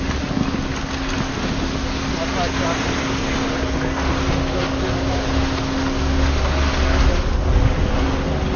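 Skis sliding over packed snow with wind buffeting a helmet-mounted camera microphone, over a steady low hum; the wind rumble grows louder past the middle.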